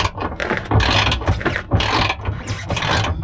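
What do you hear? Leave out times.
Replacement spare tire carrier winch on a Land Rover LR4/LR3 being cranked by hand. Its mechanism clicks in a rapid, uneven run of strokes as it winds the cable in and draws the spare tire up.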